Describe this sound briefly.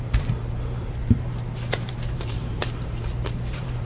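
Stack of baseball trading cards being thumbed through by hand, with faint, scattered soft clicks as cards slide off one another, over a steady low hum.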